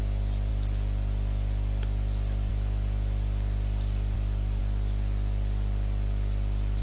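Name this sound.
computer mouse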